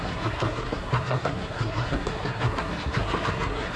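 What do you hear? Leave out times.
Pedal boat under way: its paddle wheel churning and splashing the water in a steady run, with many small clicks and knocks from the mechanism.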